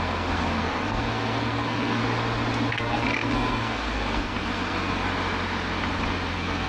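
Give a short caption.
Toyota Altezza's 1G-FE straight-six running through an Apexi aftermarket exhaust, picked up at the rear bumper under steady cruising, a low drone over road and wind noise.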